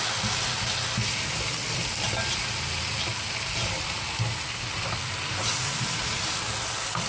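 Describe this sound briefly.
Lamb pieces frying in spice paste in a nonstick pot, a steady sizzle.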